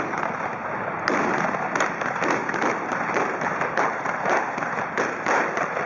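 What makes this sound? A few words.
blunderbuss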